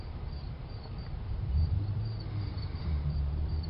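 Insect chirping in the background, a regular high chirp several times a second, over a low rumble.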